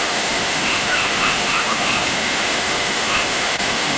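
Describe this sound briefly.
Steady rain falling on a wet courtyard, with a small waterfall splashing over rocks and a thin stream of runoff pouring down.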